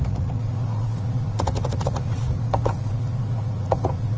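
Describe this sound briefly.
Computer keyboard keys being typed in short, scattered bursts of clicks as a terminal command is deleted and retyped, over a steady low hum.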